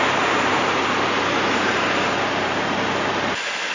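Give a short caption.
Steady engine hum and road noise inside the cab of a semi-truck moving through city traffic.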